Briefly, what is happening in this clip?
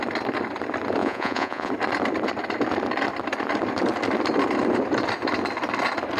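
Green plastic shopping trolley rattling steadily as it is pushed over brick paving, a dense clatter of small clicks.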